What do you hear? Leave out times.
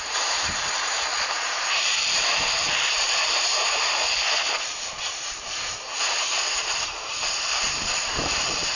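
Pressurized abrasive blaster, loaded with baking soda, blasting from its nozzle.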